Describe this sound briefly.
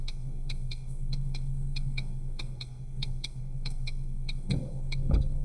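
Car engine idling, heard from inside the cabin, with a steady low hum and a fast, even ticking.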